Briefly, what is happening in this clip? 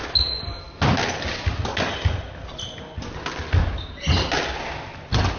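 Squash rally.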